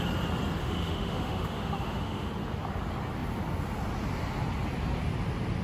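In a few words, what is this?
traffic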